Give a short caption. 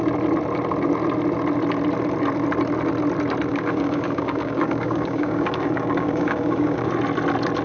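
Small boat engine idling steadily, an even, unchanging mechanical chug.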